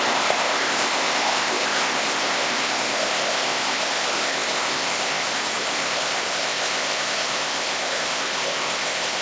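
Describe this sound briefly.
Rain-swollen mountain river rushing over rocks and small cascades: a steady, even rush of water with no let-up.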